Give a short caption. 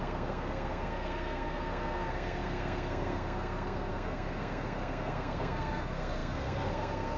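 Hydraulic truck crane working under remote control.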